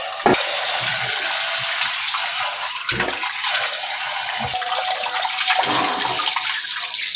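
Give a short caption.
Tap water running and splashing into a steel bowl of raw chicken pieces in a stainless steel sink as the chicken is washed.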